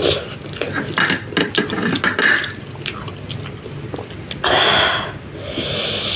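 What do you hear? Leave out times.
Close-up eating sounds of spicy noodles: a slurp.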